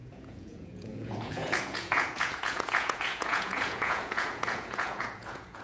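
Audience applauding: the clapping swells in about a second in, holds as many individual claps, and fades out near the end. Low voices are heard before it starts.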